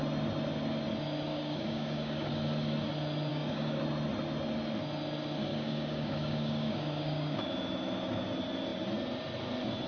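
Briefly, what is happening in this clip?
3D printer running a print.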